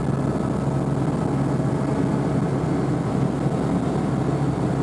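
Helicopter engine and rotor noise heard inside the cabin in flight: a steady low drone that does not change.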